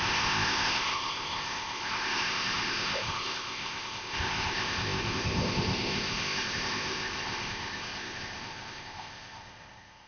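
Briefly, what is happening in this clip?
Sawmill band saw running and cutting through a large beam of very hard berangan wood.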